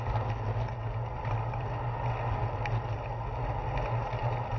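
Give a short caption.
Bicycle riding along a paved path, heard from a handlebar-mounted GoPro: a steady, loud low rumble of wind on the microphone and tyres on the pavement, with occasional light clicks and knocks from bumps in the path.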